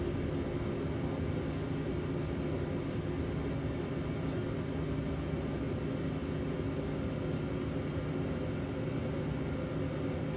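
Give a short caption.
Electric train running, heard from inside the driver's cab: a steady rumble with a hum of several steady tones.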